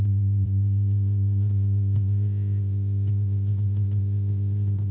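Loud, steady low electrical hum with a ladder of evenly spaced overtones, an audio fault of mains hum that runs through the whole recording, with a few faint clicks.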